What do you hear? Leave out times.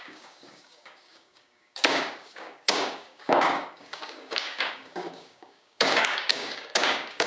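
Sharp taps and knocks on the fibreglass wing mold, worked along its seam to free the moulded wing. A few scattered taps.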